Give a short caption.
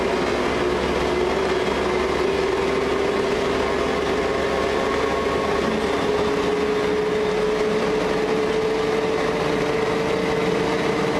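The engine and drivetrain of a Jelcz L100 bus, heard from inside the passenger cabin while the bus drives.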